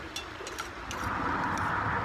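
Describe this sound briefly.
Spoons clicking against metal camp bowls as people eat, over a steady rushing background.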